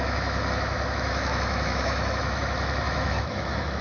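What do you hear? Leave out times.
Crawler bulldozer's engine running steadily under load as the machine pushes earth with its blade.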